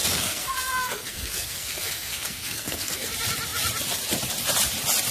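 A black goat bleats once, short and clear, about half a second in, and a fainter wavering bleat follows about three and a half seconds in, over the crackle of hooves and feet moving through dry leaf litter.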